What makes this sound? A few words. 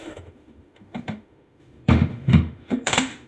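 spoon and sieve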